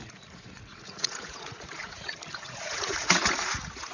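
Water splashing and trickling as a wet cast net is dipped and swished through river water beside a wooden boat, with the loudest splash a little past three seconds in.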